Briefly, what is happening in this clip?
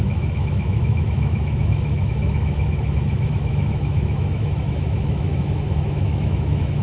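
A driver striking a golf ball off the tee.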